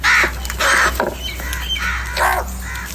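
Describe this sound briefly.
A flock of house crows cawing as they squabble over food, harsh calls coming in bunches of several at a time, some overlapping, with short lulls between.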